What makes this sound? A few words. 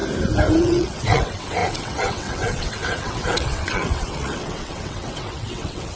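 dog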